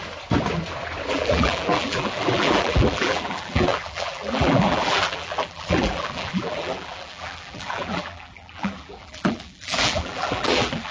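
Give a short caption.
River water splashing and sloshing as people wade through it waist-deep, with a few sharp splashes.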